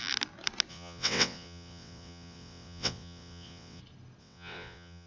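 Footsteps and shuffling on a wooden stage: a few soft rustles and sharp clicks in the first second and a half, one sharp click about three seconds in, and a brief soft scuff near the end.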